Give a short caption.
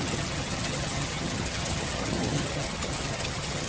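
Steady heavy rain with low rolling thunder that swells and fades.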